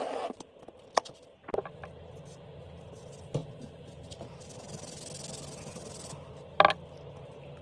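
Handheld gas torch flame hissing steadily, cut off abruptly about half a second in. Then a few light knocks and clicks as the small wooden log box is handled, the sharpest one near the end.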